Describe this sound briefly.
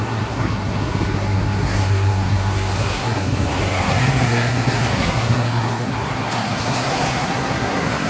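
Road traffic on a damp street: a steady low engine hum with tyre hiss from passing cars, swelling and fading as each goes by.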